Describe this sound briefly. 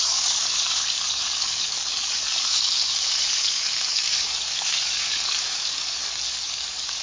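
Fish frying and sizzling in a pan on a portable gas burner, a steady hiss that slowly fades.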